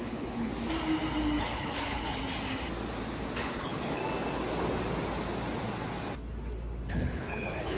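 Tokyo Metro Marunouchi Line subway train in an underground station, giving a steady low rumble with faint machine tones over it.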